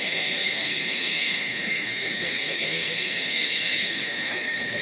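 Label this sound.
forest chorus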